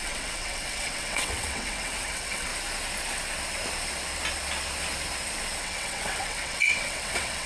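Chopped vegetables and chicken sizzling in hot oil in a wok, a steady gentle hiss, with a sharp click about six and a half seconds in.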